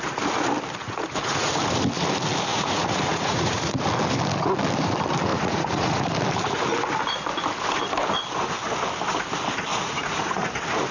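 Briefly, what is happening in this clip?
Continuous dense clattering, rattling and crackling, with many small knocks and rustles close together.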